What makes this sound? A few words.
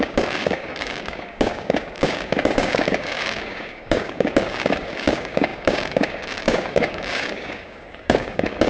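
fireworks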